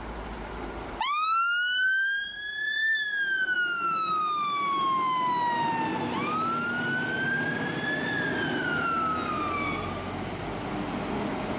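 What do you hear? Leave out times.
Passing road traffic.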